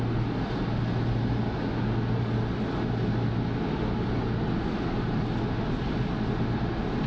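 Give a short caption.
Manila LRT Line 2 train running between stations, heard from inside the carriage: a steady rumble of wheels and running gear with a low hum that swells a little now and then.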